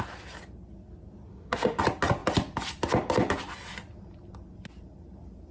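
Plastic Cool Whip tub being handled and scraped out with a spoon: a few light clicks at the start, then a quick cluster of plastic clicks and scrapes about one and a half to three and a half seconds in.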